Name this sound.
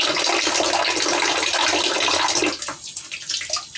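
running water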